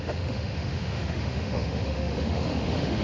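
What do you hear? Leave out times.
Freight cars of a CSX manifest train, tank cars and covered coil cars, rolling past at close range: a loud, steady rolling noise with wheels clicking over the rail joints.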